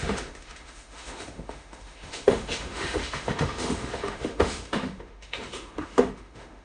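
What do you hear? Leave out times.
Small cardboard boxes being handled and set down, giving irregular knocks and rustles, with a few louder thumps spread through.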